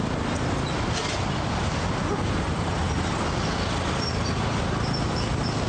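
Steady road traffic noise from a busy highway, with wind rumbling on the microphone as the bike moves.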